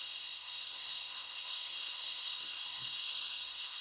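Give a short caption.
A steady high-pitched hiss that holds at one level throughout.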